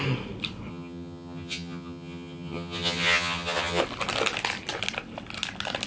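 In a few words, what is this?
snack wrapper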